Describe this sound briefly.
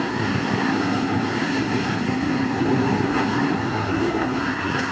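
Diesel engine of heavy earthmoving machinery running steadily and loudly.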